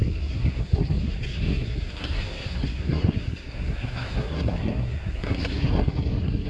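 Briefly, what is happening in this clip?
Mountain bike riding down a dirt singletrack strewn with dry leaves: wind buffets the microphone and the tyres rumble over the ground. Many short knocks and rattles come from the bike jolting over bumps.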